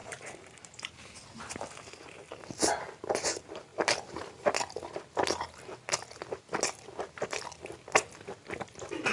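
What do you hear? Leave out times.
Close-up eating sounds: chewing and crunching of fried puri and Manchurian.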